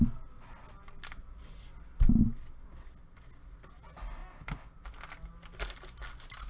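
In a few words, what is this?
card pack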